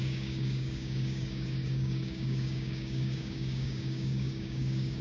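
Canal cruiser's inboard engine running steadily, a constant low hum.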